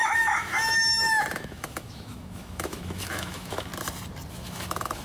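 A rooster crowing once: a few short notes ending in a long held one, lasting about a second and a half. After it only faint ticks over a low hum.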